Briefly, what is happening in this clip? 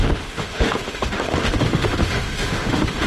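Electric mountain bike riding a dirt singletrack.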